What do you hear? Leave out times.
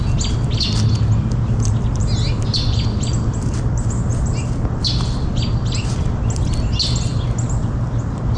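Small backyard birds chirping and calling over and over, some calls in quick little trills, over a steady low background rumble.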